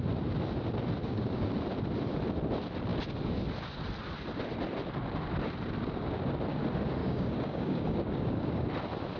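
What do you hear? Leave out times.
Wind buffeting the microphone while riding a motor scooter, a loud steady rush with road and engine noise underneath.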